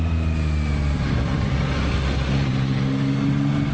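Yamaha MT-09 Y-AMT's 890 cc CP3 inline three-cylinder engine running under way on the road. About halfway through, its note breaks and settles at a different pitch as the automated manual gearbox changes gear on its own.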